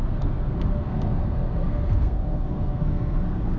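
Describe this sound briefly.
Steady road noise heard inside a moving car: a low rumble of engine and tyres.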